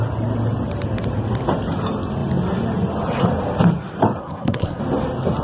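Low, steady background hum with two sharp knocks about half a second apart near the end; no engine is running.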